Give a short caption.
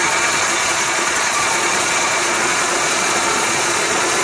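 Small benchtop metal lathe running, spinning a metal rod held in its three-jaw chuck.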